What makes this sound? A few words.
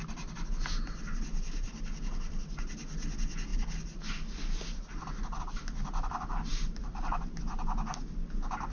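coloured pencil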